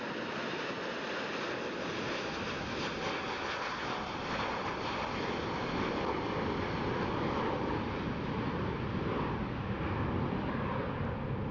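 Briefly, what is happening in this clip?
Boeing 747-8F freighter's four GEnx-2B turbofan engines at takeoff thrust as it rolls, lifts off and climbs past.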